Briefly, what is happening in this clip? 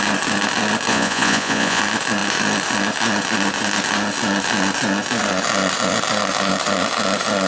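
Pulsed MIG welding arc laying a bead of 70-30 copper-nickel wire on copper-nickel plate: a steady buzzing hiss with a fast, even pulsing underneath.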